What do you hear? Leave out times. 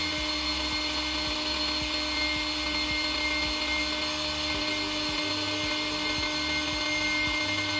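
Saturn 12-volt electric inflatable-boat air pump running steadily in deflation mode, sucking the air out of the boat's tubes, with an even motor hum.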